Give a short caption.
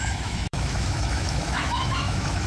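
Outdoor ambience around a swimming pool.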